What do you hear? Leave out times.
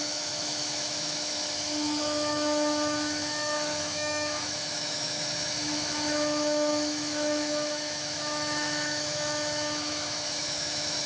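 CNC router spindle carving a relief pattern into a wooden door panel: a steady high-pitched whine over a constant hiss of cutting.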